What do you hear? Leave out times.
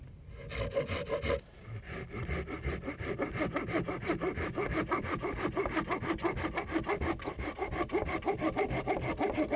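Hand saw cutting off the ends of wooden poles in quick, even back-and-forth strokes.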